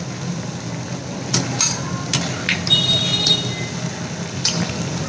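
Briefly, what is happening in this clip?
Urad dal vadas sizzling steadily as they deep-fry in oil in an iron kadhai. Sharp clinks come now and then as a metal slotted spoon knocks against the pan while the puffed-up vadas are turned.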